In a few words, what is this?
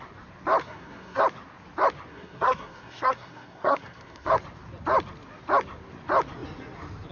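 dog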